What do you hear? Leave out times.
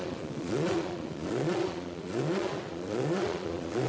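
Judd GV10 3.5-litre naturally aspirated V10 of a Lola T92/10 Group C car being warmed up while stationary: it idles.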